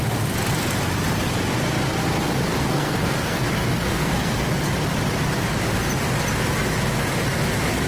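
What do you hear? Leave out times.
Steady din of heavy urban traffic, mostly motorcycles and cars, heard from within the traffic while moving along with it.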